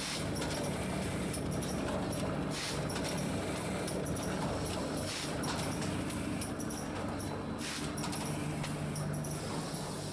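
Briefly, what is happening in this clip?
ITALPACK PACK25 automatic flour packing machine running, with a steady low mechanical hum.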